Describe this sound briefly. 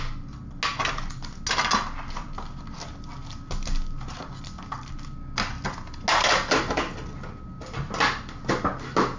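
Hands opening trading card packs and handling cards and a metal card tin: wrapper crinkling and tearing, cards shuffling, and irregular sharp clicks and knocks.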